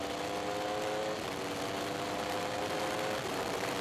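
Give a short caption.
Aprilia RSV4R's V4 engine accelerating hard through the gears, its pitch climbing and dropping back at each upshift.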